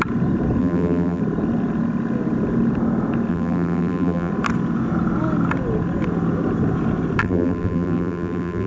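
Twin radial engines of a Douglas C-47 droning steadily overhead, with voices in the background and a few sharp clicks.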